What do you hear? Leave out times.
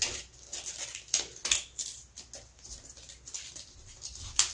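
Gloved hands pressing down and smoothing an adhesive occlusive dressing and handling its backing and wrapper: soft, irregular rustles, crinkles and light taps.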